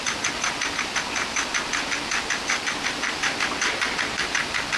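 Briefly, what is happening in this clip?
White ceramic bowl of breadcrumbs shaken back and forth by hand to coat an egg-dipped slice.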